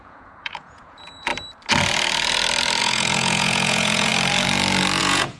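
DeWalt cordless driver running under load as it drives a long screw into a wooden beam. It starts about two seconds in, runs steadily for about three and a half seconds and stops suddenly. A few light clicks of handling come before it.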